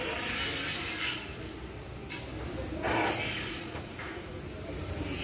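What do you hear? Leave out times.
Bus body workshop noise: a steady hiss with rubbing and scraping, broken by several sudden knocks and clatters of tools and panels.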